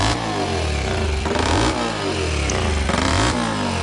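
Small 75 cc single-cylinder Ceccato 75 engine revved in repeated throttle blips, its pitch rising and falling with a surge about every second and a half.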